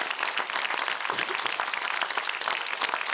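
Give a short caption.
Live audience applauding, a steady dense patter of many hands clapping.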